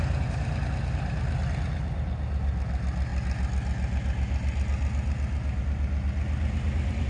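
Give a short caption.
Diesel-electric locomotive's engine running under load with a steady low throb as it pushes a rake of freight wagons away, slowly fading with distance.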